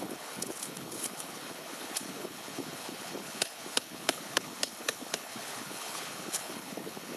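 A large knife chopping on a round wooden stump used as a chopping block: a quick run of about seven sharp knocks, three to four a second, a little past halfway, with a few lighter taps before it, over steady background noise.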